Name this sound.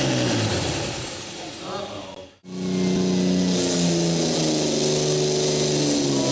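tractor engine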